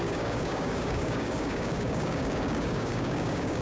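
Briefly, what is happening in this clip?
Mi-17 transport helicopter's twin turbine engines and rotor running close by.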